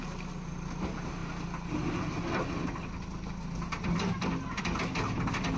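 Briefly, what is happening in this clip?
JCB backhoe loader's diesel engine running steadily while its front loader bucket pushes through wet concrete mix of cement, sand and stone chips.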